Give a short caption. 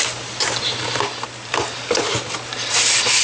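Hands rubbing and pressing glued paper down flat onto a cardboard cereal box: dry swishes of palm on paper, with a few light clicks and taps in between.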